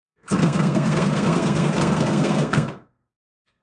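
Dice being shaken and tumbled inside a bubble craps dome: a steady rattling buzz that starts about half a second in and cuts off after about two and a half seconds as the dice settle.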